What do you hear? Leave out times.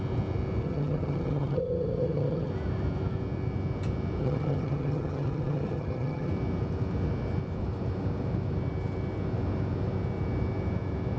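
Steady cabin drone of an Embraer 190 in flight, its GE CF34 turbofan engines and the rushing airflow heard from a window seat over the wing.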